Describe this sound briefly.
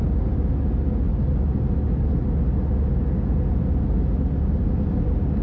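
Steady low rumble of jet engines and rushing air heard inside the passenger cabin of an Airbus A321, climbing shortly after takeoff. The noise holds at one even level with no change.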